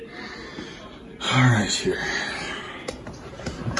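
A man's single short spoken word over quiet room tone, with a faint click a little after the word.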